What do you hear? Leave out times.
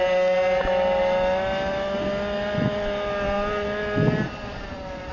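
Water-cooled 40 cc two-stroke minibike engine running at high revs under racing load.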